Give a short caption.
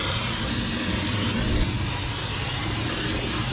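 Aerosol can of brake cleaner spraying in one long steady hiss onto a new brake rotor and hub.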